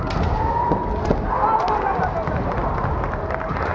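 Kendo fencers' drawn-out kiai shouts, sliding down in pitch, with a few sharp clacks in the first second or so, typical of bamboo shinai meeting, echoing in a gym hall.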